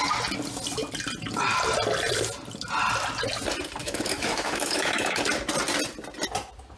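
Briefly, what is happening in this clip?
Kitchen tap running into a stainless-steel sink while hands are rinsed under it, the splashing coming in uneven swells.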